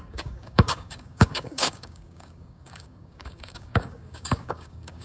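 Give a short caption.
Basketball bouncing on asphalt.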